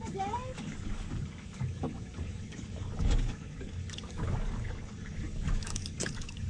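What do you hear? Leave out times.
Steady low wind rumble on the microphone.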